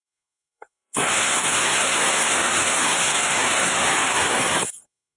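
Compressed-air blow gun blasting brake dust off the brake caliper, pads and disc. It gives one steady, loud hiss of about four seconds that starts and stops abruptly, with a faint click just before it begins.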